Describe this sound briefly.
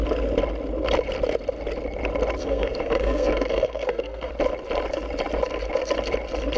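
Mountain bike rolling fast over a dirt trail: tyres crunching on packed dirt and gravel, with the bike rattling and clattering over bumps in many irregular sharp clicks. A heavy steady rumble of wind on the microphone runs under it.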